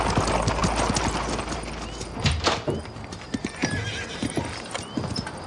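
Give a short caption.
Horse hooves clip-clopping as a one-horse buggy rolls along, with the low rumble of its wheels.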